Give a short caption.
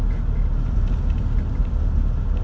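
Toyota HiAce minibus driving, heard from inside: a steady low engine and road rumble with faint whines that rise and fall.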